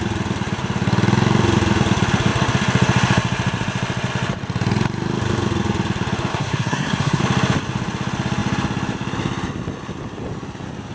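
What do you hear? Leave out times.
Small engine of an old Sears garden tractor running just after starting, its speed rising and falling several times.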